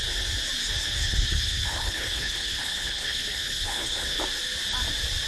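Steady, high-pitched buzzing chorus of insects in tropical forest at dusk, with faint distant voices beneath it.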